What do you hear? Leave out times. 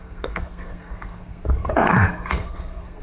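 A sealed trading card pack's wrapper being torn open along its rip cord.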